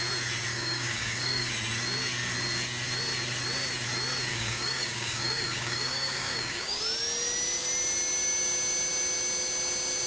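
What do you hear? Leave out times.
Handheld electric angle grinder cutting through 3 mm steel plate with a cutting disc, a steady high motor whine with grinding noise.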